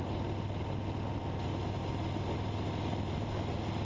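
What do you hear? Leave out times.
Steady low engine drone and road noise of a vehicle driving at speed.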